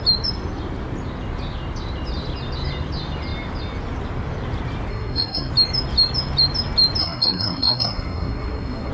TP Rauenberg
...DER TRIGONOMETRISCHE PUNKT 1. ORDNUNG RAUENBERG IST DER AUSGANGSPUNKT FÜR DIE BERECHNUNG DER GEOGRAPHISCHEN KOORDINATEN DES PREUSSISCHEN HAUPTDREIECKSNETZES. ALS ZENTRALPUNKT BESTIMMT ER AUCH DIE LAGE UND DIE ORIENTIERUNG DES HEUTIGEN DEUTSCHEN HAUPTDREIECKSNETZES AUF DEM ALS BEZUGSFLÄCHE GEWÄHLTEN BESSEL-ELLIPSOID.
LÄNGE UND BREITE (LAGE) SOWIE AZIMUT (ORIENTIERUNG) WURDEN AUS ASTRONOMISCHEN MESSUNGEN DER JAHRE 1853 UND 1859 ABGELEITET...